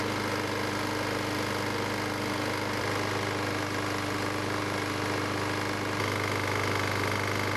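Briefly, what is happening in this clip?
Small lawnmower engine running steadily at a constant speed, its oil a blend of 5W-30 motor oil and graphite. The sound comes in several joined clips.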